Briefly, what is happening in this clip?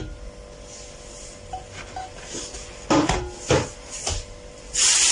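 Kitchen work sounds: scattered knocks and clinks of utensils on a metal pan and of a cleaver and chopsticks on a wooden chopping board.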